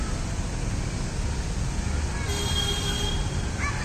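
Steady low rumble of outdoor traffic noise, with a high-pitched squeal lasting under a second about two seconds in.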